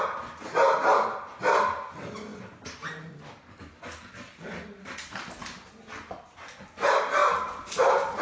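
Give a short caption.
A dog barking in short bursts.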